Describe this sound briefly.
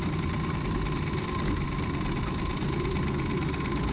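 Ride-on miniature railway locomotive under way along its track: a loud, steady mechanical running noise with a continuous low rumble.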